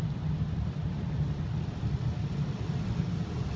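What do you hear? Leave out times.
Steady low rumble inside a car's cabin, with no distinct knocks or tones.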